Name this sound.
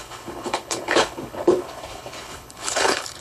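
clothing rustle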